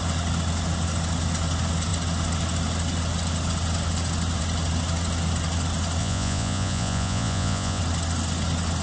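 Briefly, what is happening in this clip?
Old combine harvester running steadily in place as it unloads threshed rice from its spout, a constant low engine hum under a high hiss.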